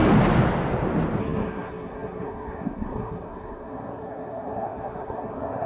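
A thunder clap swells and peaks right at the start, then rolls away over about two seconds into a steady stormy rumble and hiss.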